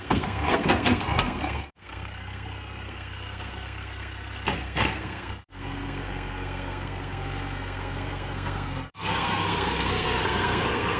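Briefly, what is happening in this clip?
Diesel engine of a JCB 3DX backhoe loader running steadily while it loads dung into tractor trailers.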